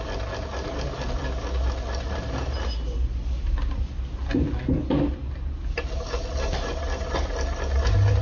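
Small battery motor of a toy washing machine running steadily, turning the drum with a low hum. A few light knocks come around the middle, and the hum grows louder near the end.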